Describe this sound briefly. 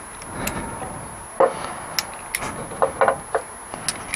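Metal hand tools clinking and knocking as they are handled on a workbench.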